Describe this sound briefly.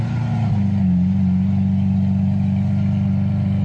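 Lamborghini Aventador's V12 engine just after a start-up.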